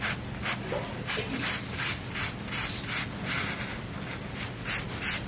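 Highlighter's felt tip scratching on paper in quick back-and-forth colouring strokes, about three a second, faint.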